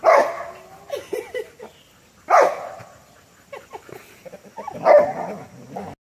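Australian shepherd-type dogs barking: three loud, sharp barks about two and a half seconds apart, with quieter yips and scuffling between them.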